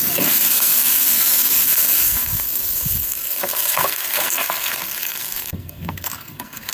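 Fish sizzling on a charcoal kettle grill while a stainless steel fish spatula slides under the fillet and lifts it off the grate, with scrapes and clicks of metal. The sizzle stops abruptly about five and a half seconds in.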